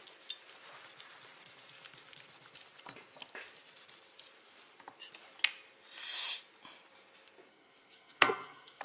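Cloth wiping and rubbing on a small metal test disc on a tabletop, with light clicks and taps. A short hiss comes about two-thirds of the way in, and a sharp knock near the end is the loudest sound.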